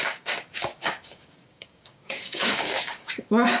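An oracle card deck being shuffled by hand: a quick run of short card strokes in the first second, a pause, then a longer rustle of cards about two and a half seconds in.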